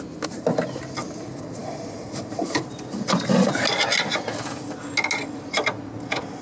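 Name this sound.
screwdriver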